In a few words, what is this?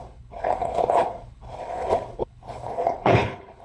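hairbrush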